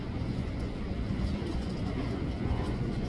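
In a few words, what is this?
ambient rumble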